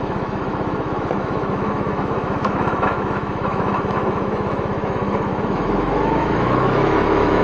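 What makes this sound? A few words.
moped engine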